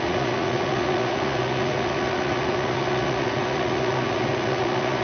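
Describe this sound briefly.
Robinair AC recovery-and-recharge machine's vacuum pump running with a steady hum, pulling a vacuum on a car's air-conditioning system during its timed vacuum cycle.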